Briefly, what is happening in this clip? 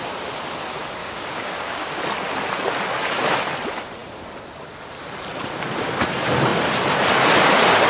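Ocean surf washing up a sandy beach, swelling and fading as each wave breaks and runs in.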